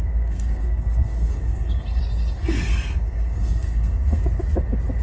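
Chickens calling: a single short, falling squawk about halfway through, then a quick run of low clucks near the end, over a steady low rumble.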